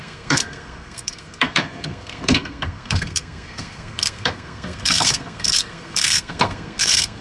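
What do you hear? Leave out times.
Hand ratchet with a Torx T30 bit turning a battery terminal bolt. It starts with a few separate metal clinks.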